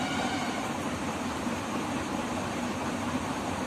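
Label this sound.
horn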